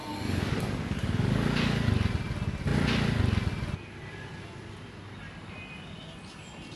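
Street traffic: two vehicles pass close by, each swelling up and fading, then the sound drops suddenly to a quieter, steady street background.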